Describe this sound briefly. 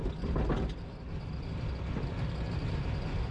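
L-13 Blaník glider on aerotow takeoff: a steady engine drone from the tow plane ahead over a loud rush of air and the rumble of the glider's wheel on grass.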